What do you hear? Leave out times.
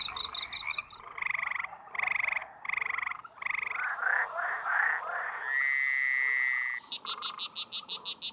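Frogs calling: a series of different calls one after another.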